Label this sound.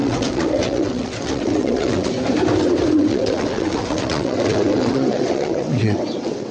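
pigeon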